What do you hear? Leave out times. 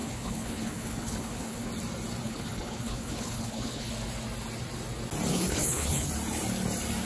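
Meat and stock boiling hard and hissing in a large pot for Kabuli pulao.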